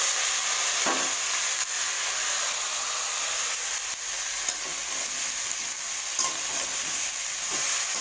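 Cauliflower florets sizzling in hot oil in a kadai, with a spatula scraping and stirring them every so often. The sound cuts off suddenly near the end.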